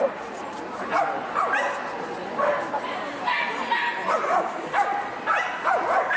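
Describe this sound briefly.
Dogs barking and yipping again and again over a constant murmur of people talking in a crowded show hall.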